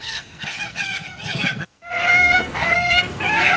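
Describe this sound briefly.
Long-billed corellas calling.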